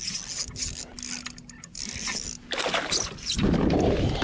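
Handling noise on a fishing kayak: small scrapes and knocks of gear, then a loud low rumble that comes in suddenly about three and a half seconds in.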